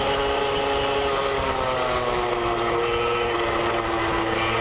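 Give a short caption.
Moped engine running at speed, its pitch falling and rising as the throttle is eased and opened again, with a steady hiss of wind and road underneath.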